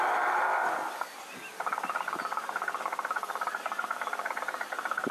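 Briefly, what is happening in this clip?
Model steam tug's small steam engine running, a rapid, even chuffing with steam hiss.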